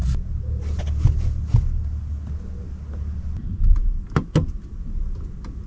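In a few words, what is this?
car interior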